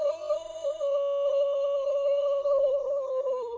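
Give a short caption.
A single long wolf howl.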